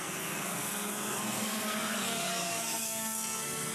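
Several racing kart engines buzzing at once, overlapping, their pitches shifting up and down as the karts speed up and slow through the corners.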